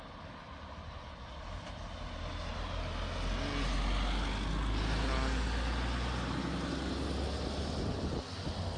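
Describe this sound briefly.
Lorry traffic.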